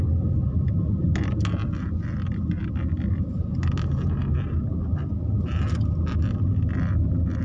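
A vehicle driving along a paved road: a steady low rumble of engine and tyres, with brief bursts of higher hiss now and then.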